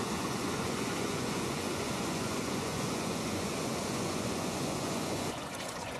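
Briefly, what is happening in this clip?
Water rushing over a rocky river cascade, a loud, even rush.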